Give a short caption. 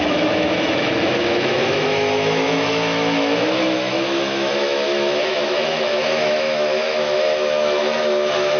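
Pulling truck's race engine at full throttle on a pull.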